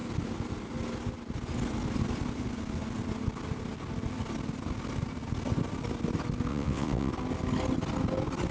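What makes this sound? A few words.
outboard engine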